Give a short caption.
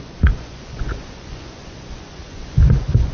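Irregular low thumps of footfalls and jolts to a worn camera as the wearer moves over forest floor.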